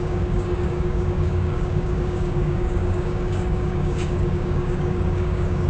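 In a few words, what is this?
laundry machinery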